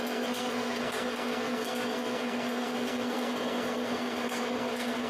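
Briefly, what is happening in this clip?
Metal lathe running with its chuck spinning: a steady hum with a strong low tone and a hiss, as the tool takes facing passes across the nut blank.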